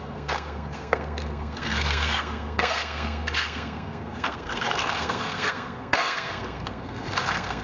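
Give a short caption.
Plasterer's trowel scraping a very thin, tight coat of decorative concrete render onto a rough block wall in repeated sweeping strokes, with a few sharp knocks between strokes.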